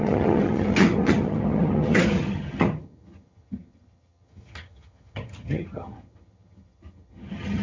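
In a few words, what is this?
drawer slide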